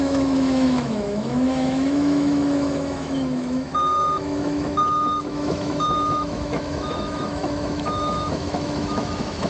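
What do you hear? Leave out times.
Liebherr 746 crawler dozer's diesel engine running steadily.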